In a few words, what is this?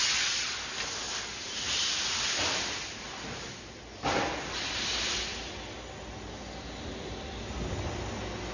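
compressed air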